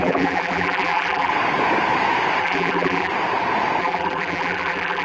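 Boeing 737-800's CFM56 turbofan engines running at taxi power as the airliner rolls past, a steady jet hum and rush.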